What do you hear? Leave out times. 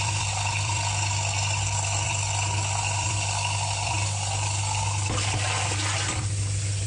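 Indesit DSG 263 dishwasher drain pump running with a steady low hum while water is sucked down the sump.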